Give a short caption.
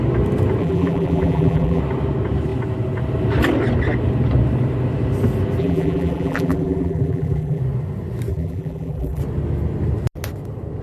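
Truck engine and road rumble heard from inside the cab while driving. The engine note rises and falls a few times as it pulls and changes speed, with scattered knocks and rattles.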